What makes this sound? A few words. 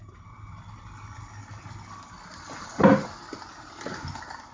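model train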